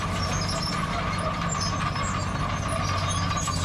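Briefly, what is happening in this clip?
Diesel engine of heavy earthmoving machinery running steadily, with a steady high-pitched whine over the engine note.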